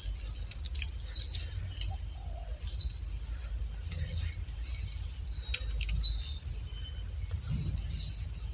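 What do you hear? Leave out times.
Insects droning steadily at a high pitch, typical of crickets in dry grass.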